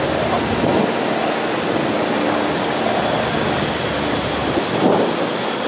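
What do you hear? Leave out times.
A small coal-fired Gauge 1 live-steam locomotive approaching from a distance along the track, with a steady hiss and wind on the microphone, and a faint knock now and then.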